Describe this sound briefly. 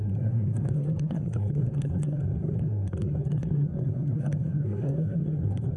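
A motor vehicle running steadily: an unbroken low drone, with frequent light rattles and clicks over it.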